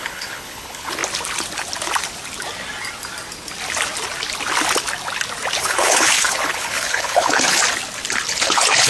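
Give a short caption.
Water splashing in irregular bursts as a hooked catfish thrashes at the surface while it is reeled to the boat.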